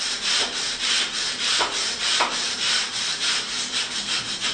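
Steel bristle wire brush scrubbing back and forth along rusted rebar and the surrounding concrete, a rhythmic scratchy rasp of about three strokes a second. The brushing strips rust and loose concrete dust from the bar to prepare it for repair.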